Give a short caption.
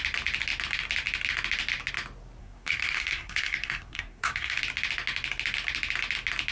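Fast typing on a Blueberry 65% gasket-mount custom mechanical keyboard with a polycarbonate plate, lubed Geon Black linear switches and GMK Minimal 2 keycaps: dense key clacks broken by a few short pauses.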